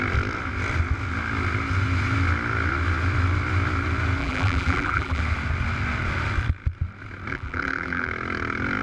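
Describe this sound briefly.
Race quad's engine running hard under throttle, heard from on board the ATV, with the pitch rising and falling as the rider works the throttle.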